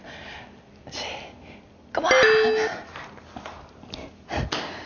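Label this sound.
breathing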